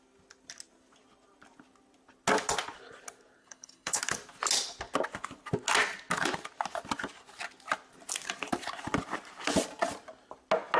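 Hockey card box and pack being opened and the cards handled. A sharp snap comes about two seconds in, then irregular clicks, snaps and rustling of cardboard and packaging.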